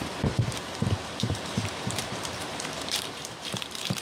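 Two dull thumps about half a second in, then scattered crinkling and crackling of a clear plastic bag as a charging cable inside it is handled.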